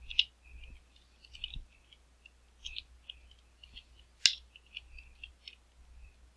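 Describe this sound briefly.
Computer keyboard being typed on: irregular soft key clicks.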